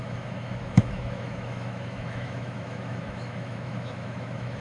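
Steady low background hum and hiss of room noise, with one sharp click about a second in.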